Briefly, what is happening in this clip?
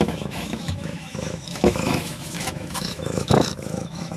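Mother cat purring steadily close by.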